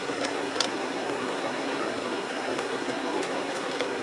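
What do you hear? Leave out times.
Shih Tzu chewing a dry dog biscuit.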